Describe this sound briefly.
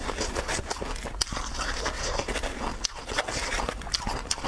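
Close-miked crunching and chewing of mouthfuls of crumbly frozen ice, tartary-buckwheat 'snowflake rice' ice, going on steadily with many small crisp cracks. A metal spoon scrapes into the ice in the tray now and then.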